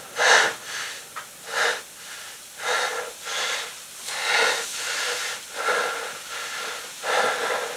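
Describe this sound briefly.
A young man breathing hard.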